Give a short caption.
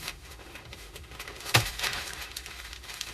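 Clear plastic bag crinkling and rustling as clothing is packed into it, in irregular crackles.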